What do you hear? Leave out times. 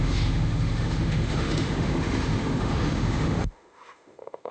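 A 1960s Cadillac's V8 engine running at idle, a steady low rumble with an even pulse. The car has an exhaust rattle from a loose flange on the Y-pipe.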